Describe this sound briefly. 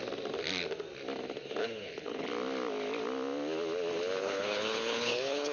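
Motocross bike engine heard close up from the rider, revving up and down again and again.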